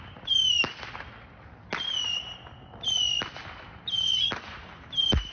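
Fireworks going off in a steady series about once a second, each shot a short high whistle falling slightly in pitch with a sharp crack. The loudest, deepest crack comes near the end.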